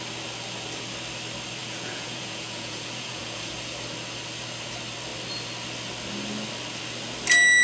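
George Home GDM301B-16 microwave oven running with its casing off, giving a steady hum: it is working again after a no-power repair. Near the end the hum cuts off and a loud beep starts as the timer reaches zero.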